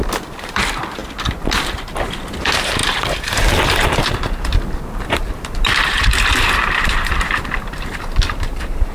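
Hatchet chopping: several sharp cracking blows about a second apart, with longer stretches of crunching and scraping between them and a strong blow about five and a half seconds in.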